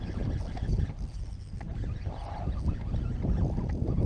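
Wind buffeting the microphone as a low, uneven rumble, with a few faint clicks.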